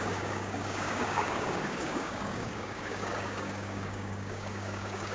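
Small waves washing against shoreline rocks on a calm sea: a soft, even hiss of surf that slowly fades, with a faint steady low hum underneath.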